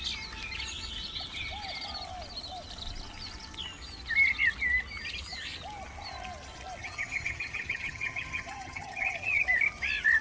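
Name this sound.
birds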